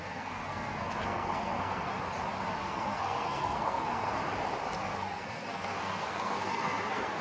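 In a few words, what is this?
road traffic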